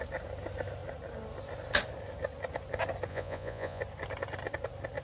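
The propane torch of an oxalic acid vaporizer burning with a steady hiss and irregular crackling ticks. A single sharp click comes about two seconds in.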